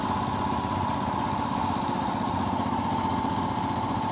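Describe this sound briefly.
JR West 115 series electric train standing at a platform, its under-floor equipment running with a steady hum and a steady whine.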